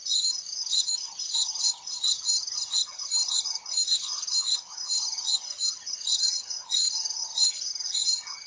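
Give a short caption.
Crickets chirping in a steady, evenly pulsed high chorus.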